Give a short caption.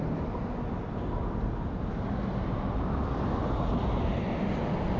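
Wind and road rumble on the microphone of a moving bicycle.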